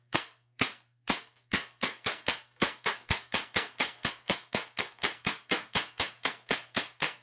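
CO2-powered MAC-11 airsoft gun firing on semi-auto: sharp single shots about half a second apart at first, quickening to about four a second from about one and a half seconds in.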